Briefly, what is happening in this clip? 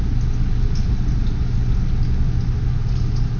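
Battered chiles rellenos frying in a skillet of hot oil, the oil sizzling and crackling, over a steady low hum.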